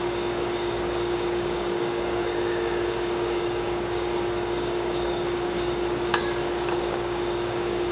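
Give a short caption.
A few light clinks of chopsticks against a glass shot glass, four short ticks spread out.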